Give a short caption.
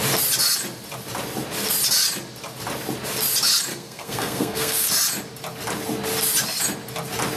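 Automatic pouch packing machine running in its repeating cycle.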